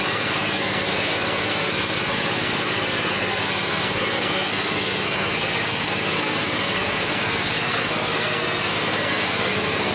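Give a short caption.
Pressure washer running steadily, its pump motor humming under the hiss of the spray jet from the lance.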